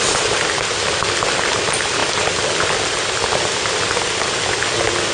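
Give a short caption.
Steady rain falling on a pond: a continuous hiss with many scattered sharp drop ticks.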